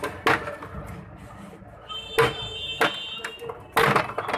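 Plastic snap-clips of an HP LCD monitor's front bezel cracking loose as the bezel is pried off by hand: five sharp snaps, the loudest about two and a half and four seconds in. A faint high steady tone sounds in the background between them.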